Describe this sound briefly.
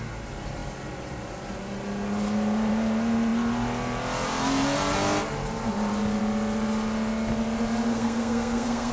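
Porsche race car engine heard from inside the cabin, revving hard under acceleration.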